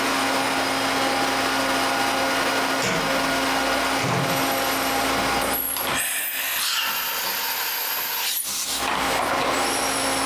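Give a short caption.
Niigata HN100B horizontal machining center running.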